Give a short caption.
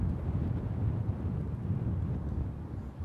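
Wind buffeting the microphone as a steady low rumble.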